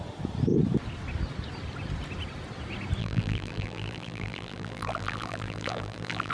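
Water splashing and lapping as a flock of domestic ducklings swims, with scattered short high peeps in the second half. A single low thump about half a second in is the loudest sound.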